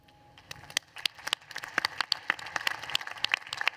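Audience applause, the clapping setting in under a second in and quickly building to a dense patter of hand claps.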